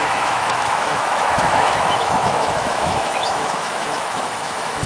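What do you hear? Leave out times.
Hoofbeats of a Tennessee Walking Horse mare gaiting under a rider on a dirt track: a continuous clip-clop.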